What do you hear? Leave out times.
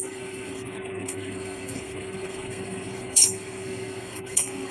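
A knife and fork clinking and scraping on a china plate while cutting a fried fish patty into strips: irregular sharp clicks, sometimes several in quick succession, over a steady low hum.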